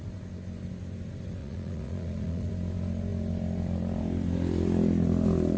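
An engine running at a steady pitch, growing louder and peaking about four and a half seconds in, then easing slightly.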